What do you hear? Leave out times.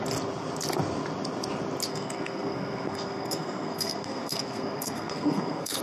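Eating by hand.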